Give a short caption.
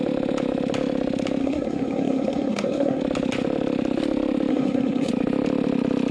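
Two-stroke chainsaw engine running loud and steady at high speed, its pitch wavering slightly under load.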